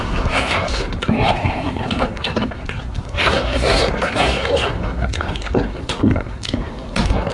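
Close-up mouth sounds of people eating mutton curry with their hands: wet chewing, lip smacks and sucking on meat and bones, heard as many short irregular clicks.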